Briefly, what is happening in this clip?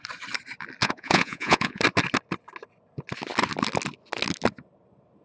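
Loud scraping and crackling handling noise from the recording phone being rubbed and jostled. It comes in two spells.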